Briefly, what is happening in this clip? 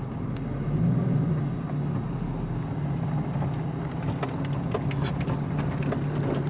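Four-wheel-drive vehicle's engine running at low speed, heard from inside the cab, its note rising and falling with the throttle. Constant rattling and clicking comes from the vehicle jolting over a rocky trail.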